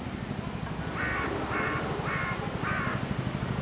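A crow cawing four times in quick succession, about half a second apart, over a low steady hum.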